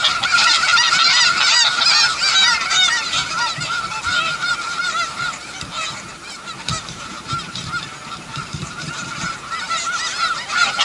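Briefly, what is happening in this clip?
Snow geese honking, a chorus of many overlapping calls from the nesting colony.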